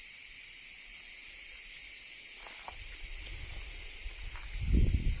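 Steady high-pitched insect chorus. A low gusty rumble of wind on the microphone builds from about halfway and is loudest near the end.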